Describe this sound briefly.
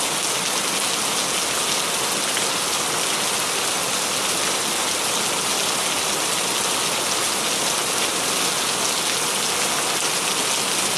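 Rain falling steadily: a dense, even hiss with the fine patter of separate drops, unchanging throughout.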